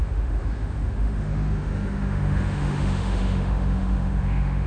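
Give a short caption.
Road traffic passing on a busy street: a continuous low rumble of engines and tyres.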